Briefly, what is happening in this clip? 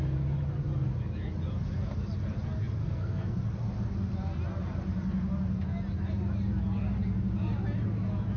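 A car engine idling close by: a steady low hum that shifts slightly in pitch a few times, with crowd chatter underneath.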